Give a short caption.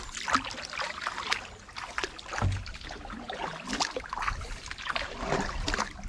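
Canoe paddle strokes dipping and pulling through creek water, with splashes and water trickling off the blade, in an uneven run of many short strokes.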